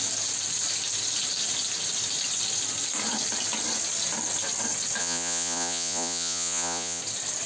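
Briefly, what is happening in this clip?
Chopped green onion sizzling in hot oil in a kadhai, a steady crackling hiss.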